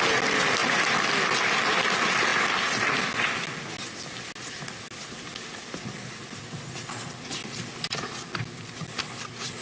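Audience applause in a large hall, dying away about three and a half seconds in. After that the room is quiet apart from a few faint clicks and knocks.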